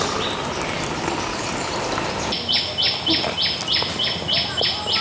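Toddy pouring into a coconut-shell cup, a soft liquid hiss; about two and a half seconds in, a high-pitched animal call starts, repeating about three times a second.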